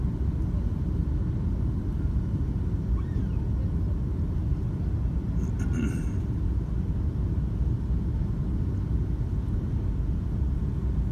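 Steady low rumble of an airliner in flight, heard inside the cabin: engine and airflow noise. A short, higher sound comes about five and a half seconds in.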